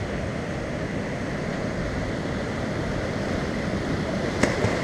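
Steady rush of fast, churning river water pouring over and below a dam. A brief faint tap near the end.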